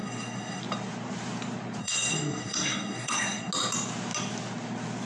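A metal spoon clinking against ceramic dishes: about six sharp, ringing clinks in quick succession between one and a half and four and a half seconds in, over a low steady hum.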